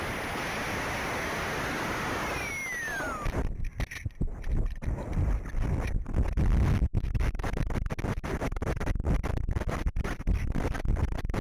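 Onboard microphone of an Estes Astrocam model rocket launching on a B6-4 motor: a loud, steady rush of motor thrust and airflow, with a falling whistle about three seconds in. After about four seconds it turns to choppy, gusting wind noise with scattered knocks as the rocket coasts.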